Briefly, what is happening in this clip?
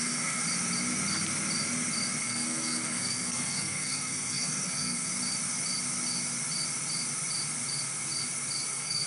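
Insects chirping.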